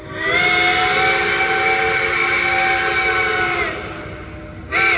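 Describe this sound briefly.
Steam whistle of the Polson Logging Co. No. 2 steam locomotive.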